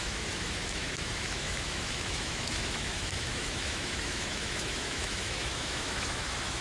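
Steady rainfall, an even hiss of rain with now and then a single louder drop ticking.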